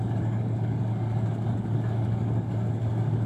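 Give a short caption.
New Holland 1545 combine harvester running steadily as it cuts and threshes rice, its diesel engine giving a constant hum.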